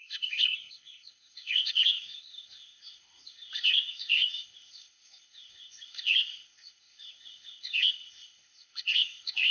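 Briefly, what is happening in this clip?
Sooty-headed bulbuls (kutilang) calling.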